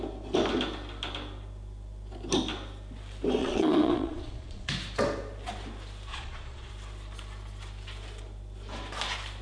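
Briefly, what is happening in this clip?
Irregular knocks and clatter of hard objects being handled and set down.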